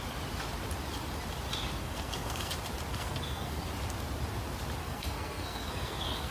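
Forest ambience: a steady low rumble with a few short, high bird chirps and a few sharp clicks, one right at the start and another about five seconds in.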